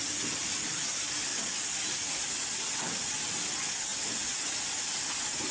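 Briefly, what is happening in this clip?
Fully automatic hanger metal clip assembling machine running: a steady hiss with scattered light clicks from the mechanism.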